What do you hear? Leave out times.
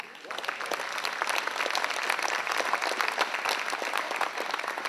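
Crowd applauding.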